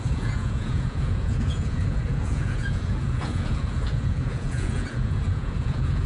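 Tank cars of a long freight train rolling past on the rails: a steady low rumble with a few sharp wheel clicks.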